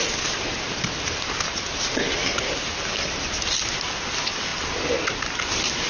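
A small knife trimming and scraping a chanterelle mushroom held in gloved hands: a handful of faint, scattered clicks and scrapes.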